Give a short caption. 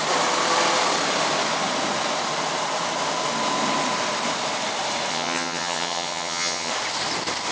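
Kawasaki motorcycle engine being run in, pulling at moderate revs.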